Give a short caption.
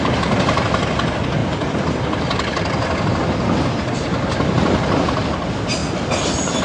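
DRS Class 37 diesel locomotive's English Electric engine running with a deep steady note as the train moves off, with wheels clicking over the points. The sound eases off gradually as the train pulls away.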